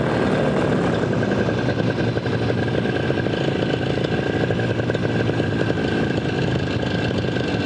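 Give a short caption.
Vittorazi Moster 185 two-stroke paramotor engine and propeller running steadily at cruise power in flight.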